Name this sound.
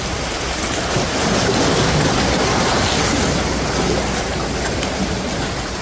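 wind and waves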